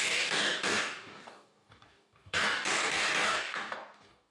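Hammer blows on R2-D2's metal dome to knock out a dent. Two quick runs of about four or five strikes come a second or so apart, and the metal rings briefly after each blow.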